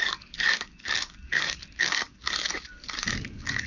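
A knife blade scraping the hard scales off a menpachi (soldierfish), in quick, even strokes about two a second.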